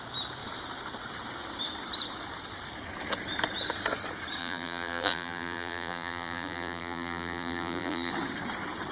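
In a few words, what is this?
stream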